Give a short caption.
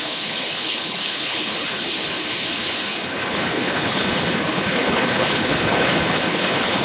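SCM Sigma Plus beam panel saw running.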